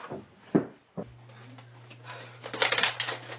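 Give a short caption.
Toy Nerf blaster being worked.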